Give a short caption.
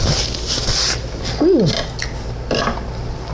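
Someone eating a toasted BLT sandwich.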